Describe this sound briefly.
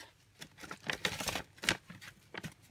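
Clear plastic herb bags and a brown paper bag being handled, crinkling and rustling in irregular bursts.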